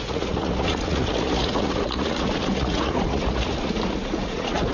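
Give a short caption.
Wind rushing over the camera microphone while a mountain bike rolls down a dry dirt and gravel trail, with a steady low tyre rumble and scattered clicks and rattles from the bike jolting over stones.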